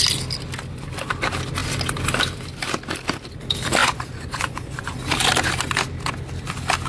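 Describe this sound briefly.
Plastic engine wiring harness being worked loose by hand: irregular clicks of connectors and clips and crackling rustles of corrugated plastic loom, over a steady low hum.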